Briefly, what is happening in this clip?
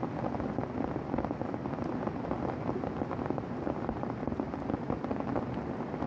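Heavy rain falling steadily on a nylon tent fly, a continuous hiss made of many separate drop hits.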